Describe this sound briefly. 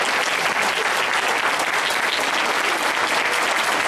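Applause from a large audience, many hands clapping at once, holding steady throughout.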